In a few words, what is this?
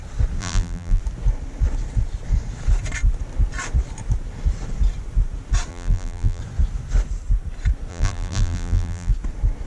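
footsteps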